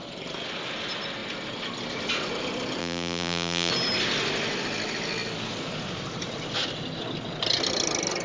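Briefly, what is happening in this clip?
Car engine running as a car drives slowly past.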